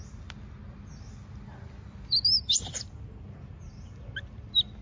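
High-pitched animal calls: a few short chirps, then one loud shrill squeal about halfway through, then more short chirps near the end, over a faint high call that repeats about once a second.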